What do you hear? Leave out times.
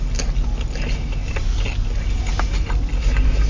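A person biting into a chicken Philly sub and chewing it, with faint small mouth clicks, over a steady low hum.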